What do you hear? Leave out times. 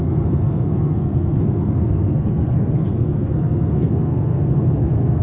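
Steady, loud low roar inside the cabin of a Boeing 787 Dreamliner with GEnx-1B engines: engine and airflow noise heard from a rear window seat.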